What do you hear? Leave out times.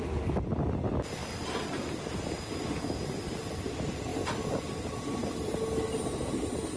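Passenger train running on the rails.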